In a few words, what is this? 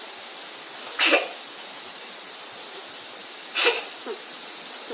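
kitten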